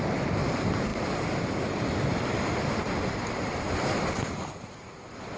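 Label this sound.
river rapid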